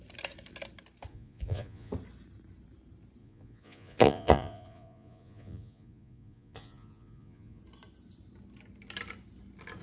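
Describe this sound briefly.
Kitchenware handled on a counter.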